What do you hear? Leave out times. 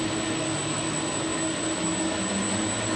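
ABB IRB 1600 industrial robot arm's servo motors running as the arm swings between poses.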